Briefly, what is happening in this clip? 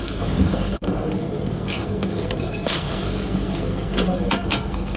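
Seafood sizzling on a hot charcoal grill grate.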